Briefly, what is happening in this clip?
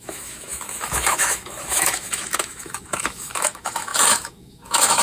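Clear plastic lure boxes being handled and set into a soft lure bag.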